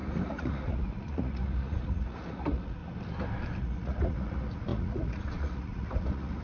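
Low, steady rumble of wind and water around a small fishing boat, with scattered light clicks and ticks as a crappie is handled and unhooked.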